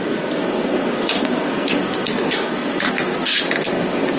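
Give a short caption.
Irregular metallic clicks and ticks of an 8 mm driver tool working on valve cover bolts on a small engine, as the bolts are run in and tightened, over a steady low hum.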